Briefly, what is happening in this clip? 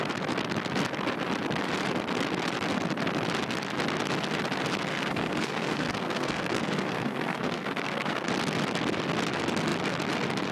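Wind rushing over the microphone of a moving motorbike, with small motorbike engines running steadily at cruising speed underneath.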